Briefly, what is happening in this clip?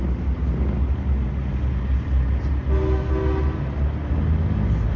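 Heavy trucks' diesel engines running with a steady low rumble, with short horn blasts.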